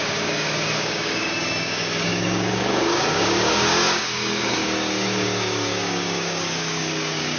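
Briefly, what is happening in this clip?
Mercedes-Benz C63 AMG's 6.2-litre V8, tuned, running hard on a chassis dynamometer.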